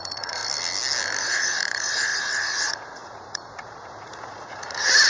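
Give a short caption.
Fishing reel drag buzzing as a hooked carp pulls line off a light spinning rod.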